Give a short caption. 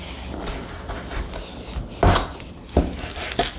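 Plastic knife cutting through soft yeast dough and knocking on a wooden board.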